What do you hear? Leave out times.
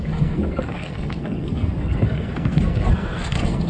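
Wind noise on the microphone on a kayak at sea.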